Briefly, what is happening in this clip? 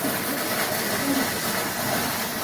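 A steady hiss, with a few short sharp clicks over it as cats chew and tear at a raw chicken in a steel bowl.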